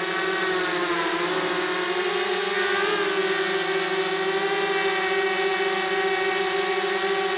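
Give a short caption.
Y6 mini hexacopter's six brushless motors and propellers whining close to the onboard camera.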